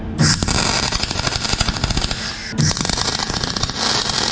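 Electric arc welding: the arc crackles steadily as a bead is laid, starting about half a second in, with a short break a little past halfway before it crackles on again.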